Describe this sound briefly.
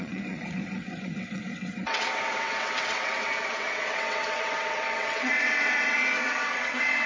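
Steady diesel-engine drone and rolling rumble of a model train as Burlington Northern diesel locomotives haul a string of coal hoppers past.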